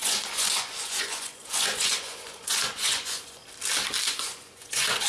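Kitchen knife slicing through leek leaves and meeting a wooden cutting board: a series of short cuts, roughly one a second.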